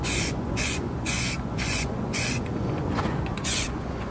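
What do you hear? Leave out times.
Aerosol can of gold Plasti Dip rubber coating sprayed onto a wheel in quick passes.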